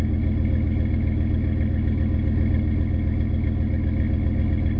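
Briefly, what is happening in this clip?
1997 Dodge Dakota's 5.2-litre V8 exhausting through a Flowmaster muffler.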